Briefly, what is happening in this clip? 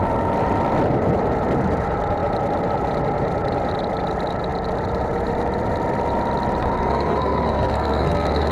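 Go-kart engine running hard at speed, mixed with a loud rush of wind and road noise on an onboard camera.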